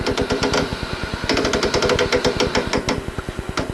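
Rapid clicking of an analog TV's channel tuning knob being turned through its detents, about ten clicks a second in two runs with a short pause between them, over the set's faint static hiss and a steady low buzz.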